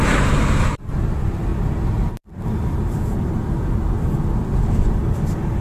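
Steady low rumble of road and wind noise heard from inside a moving car, cut off abruptly for a moment twice, about a second in and again a second and a half later.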